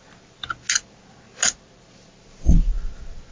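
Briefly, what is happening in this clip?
Computer mouse clicks.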